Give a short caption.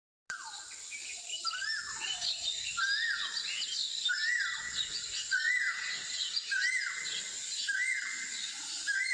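Looped background recording of birdsong.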